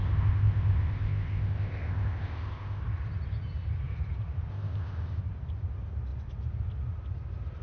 MSP 12R Approach - MSP 12R Approach 2022-07-10 1915
Recorded directly under the final approach for Runway 12R at Minneapolis/St Paul International Airport. Aircraft are no more than a couple hundred feet off the ground at this point. Planes departing on 17 can also be heard. Theres some noisy birds that can be heard as well.